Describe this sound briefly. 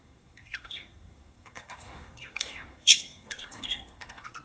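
Budgies chirping: short sharp calls scattered throughout, with softer warbling chatter in a couple of stretches.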